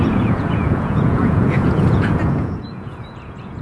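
Wind buffeting the microphone with birds calling over it; about two-thirds of the way in the rumble drops off and only quieter outdoor background with a few bird chirps remains.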